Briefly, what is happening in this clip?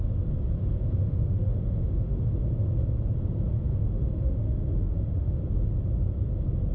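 In-cabin drone of a BMW E39 530d at high speed, its 3.0-litre straight-six turbodiesel running near 3000 rpm with tyre and wind noise, easing off from about 200 km/h after a flat-out run.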